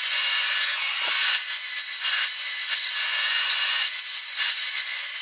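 Bandsaw ripping a pine board into strips: a faint, steady rasp of the blade cutting the wood, swelling and easing as the board is fed through.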